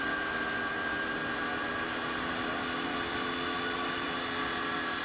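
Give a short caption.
Honda VFR400 NC30's 400 cc V4 engine running at steady riding revs, its pitch rising and falling slightly, over a steady hiss.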